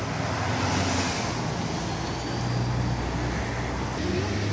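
City street traffic: buses and cars moving slowly past, a steady low engine hum over continuous road noise, swelling briefly a couple of times as vehicles pass.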